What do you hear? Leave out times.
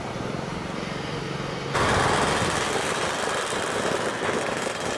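Jet engine noise from an Airbus A320-214 (CFM56 engines) rolling out on the runway after landing: a low steady rumble with a hiss.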